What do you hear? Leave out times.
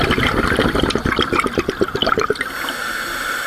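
Scuba diver breathing through a regulator underwater.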